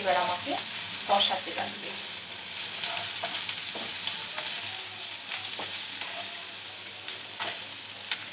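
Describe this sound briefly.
Onions and spices frying with a sizzle in a nonstick pan, a spatula scraping and stirring through them over and over.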